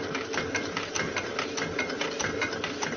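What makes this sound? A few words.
machine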